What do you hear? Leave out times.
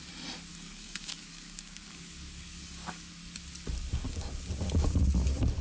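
Tomahawk steak sizzling on a charcoal grill grate: a steady hiss with scattered small crackles.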